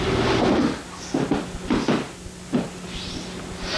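A handful of sharp thumps and slaps on the training mat as an aikido partner is thrown down in a takedown, clustered between about one and three seconds in, over a faint steady hum.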